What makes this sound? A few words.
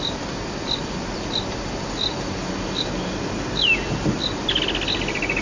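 insect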